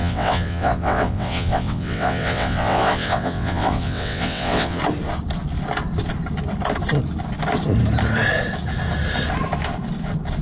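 Irregular metallic clicks and scrapes of an open-ended spanner on a car's brake line union nut as it is worked loose at the caliper.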